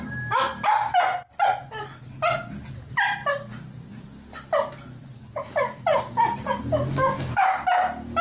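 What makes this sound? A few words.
dog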